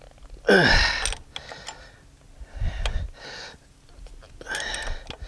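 A man's strained grunt falling in pitch about a second in, then heavy breaths and light metallic clicks. The sounds come from wrenches working a seized fuel-line flare fitting, which is twisting the line off.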